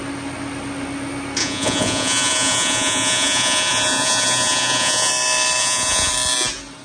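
TIG welding arc on an intercooler tube: a few brief crackles as the arc strikes about two seconds in, then a loud, steady buzz for about four and a half seconds that cuts off suddenly as the arc is stopped. A low steady hum runs underneath.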